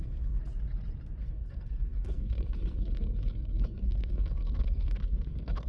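A vehicle driving on a gravel road, heard from inside the cab: a steady low rumble of tyres and engine, with scattered small ticks of stones.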